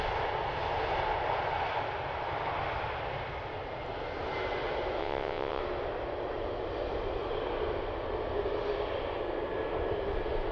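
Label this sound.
jet airliner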